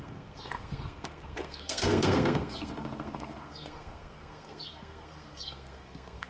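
A metal garden gate clanks shut about two seconds in, the loudest sound. A bird gives short high chirps about once a second throughout.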